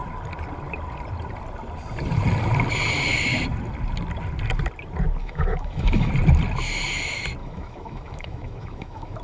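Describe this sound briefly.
A scuba diver breathing underwater on an open-circuit regulator.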